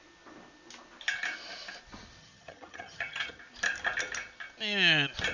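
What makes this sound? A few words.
metal tool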